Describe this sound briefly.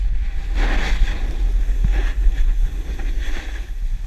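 Wind buffeting a GoPro Hero4's microphone during a downhill run on snow, a steady low rumble. Over it come several bursts of hissing, scraping snow as edges bite into the groomed surface on turns.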